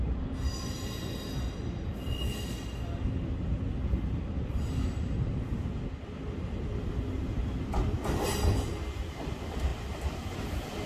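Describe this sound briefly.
Taiwan Railways E400-class electric locomotive hauling a rake of passenger coaches into a station. High wheel squeals are heard as it approaches.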